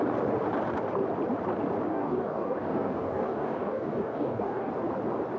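Mountain stream water gurgling and bubbling steadily.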